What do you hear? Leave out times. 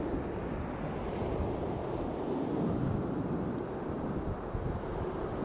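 Ocean surf washing steadily over the shoreline rocks, mixed with wind buffeting the microphone.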